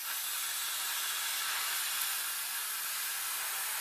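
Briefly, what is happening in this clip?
CNC plasma torch cutting 6 mm mild steel plate at 40 amps: a loud, steady hiss of the arc and its air jet.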